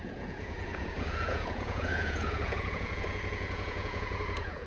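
Adventure motorcycle running at a steady road speed, engine rumble mixed with wind and road noise; the sound drops away near the end.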